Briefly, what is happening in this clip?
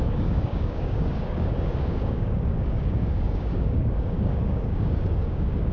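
Wind buffeting the GoPro's microphone while skiing downhill at speed, a heavy steady rumble.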